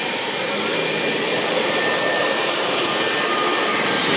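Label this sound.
ambient noise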